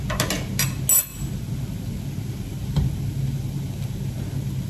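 Metal utensils clinking against a non-stick appe pan while cooked appams are lifted out: three sharp clinks about half a second in, the last the loudest, then a lighter tick, over a faint steady low hum.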